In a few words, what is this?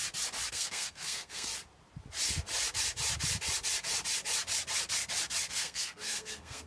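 sandpaper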